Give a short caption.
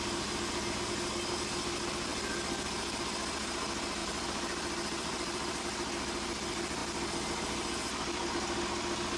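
Sawmill band saw machinery running steadily: a constant engine-like drone with a thin high whine over it, unchanging throughout.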